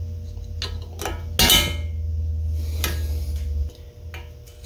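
Snap-ring pliers and the steel bearing snap ring clicking and clinking against the steering knuckle's bearing bore as the ring is squeezed and worked out, a few scattered clicks with one louder clink that rings briefly about one and a half seconds in. A low hum runs underneath until about four seconds in.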